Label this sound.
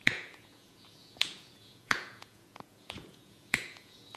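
massage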